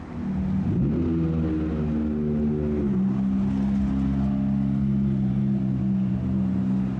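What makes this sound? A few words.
car engine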